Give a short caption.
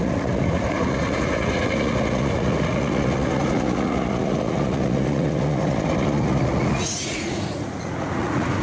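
Helicopter in flight, its rotor and engine running steadily.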